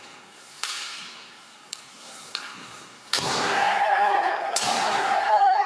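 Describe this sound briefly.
Kendo exchange: sharp cracks of bamboo shinai striking and stamping footwork on a wooden floor, each burst with the fighters' kiai shouts.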